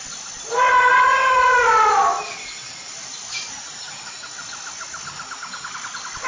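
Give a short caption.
Elephant trumpeting.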